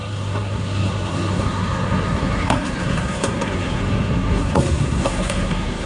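Two sharp strikes of a pickaxe on concrete blocks, about two seconds apart, over the steady hum of an engine running.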